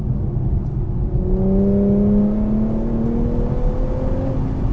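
Infiniti Q50's engine pulling under acceleration, its note rising steadily in pitch for about three seconds from one and a half seconds in, then easing off. It is heard inside the cabin over a constant low road rumble.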